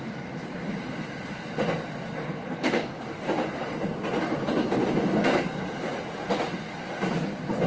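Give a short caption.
Running sound heard inside a Rinkai Line 70-000 series trailer car, an unpowered car with no motor whine.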